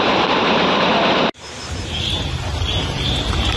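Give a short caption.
Floodwater rushing over a submerged causeway: a steady, loud roar of water.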